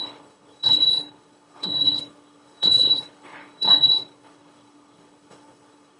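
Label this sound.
dishwasher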